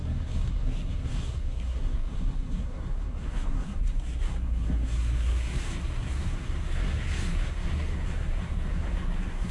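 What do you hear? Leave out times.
Mercedes Sprinter van's diesel engine driving slowly off-road, a steady low drone with wind on the microphone.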